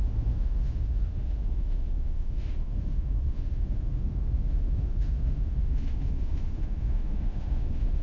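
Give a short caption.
A few sharp clicks and rattles as a car seat belt is pulled across and fastened.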